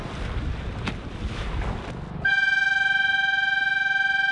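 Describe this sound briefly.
A low rushing noise.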